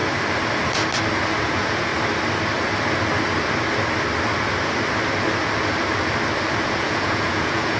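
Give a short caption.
Steady background hiss.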